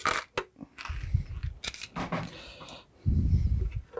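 Handling noise: clicks, taps and scrapes of small screws and parts being picked over in a small metal tin and moved about on the bench, with two brief low rubbing bumps.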